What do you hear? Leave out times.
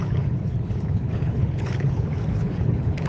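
Small outrigger fishing boat's engine running steadily at low speed, with wind buffeting the microphone and water rushing past the hull and outrigger.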